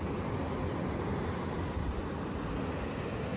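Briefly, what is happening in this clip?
Steady rushing of ocean surf breaking on a beach, with wind rumbling on the microphone.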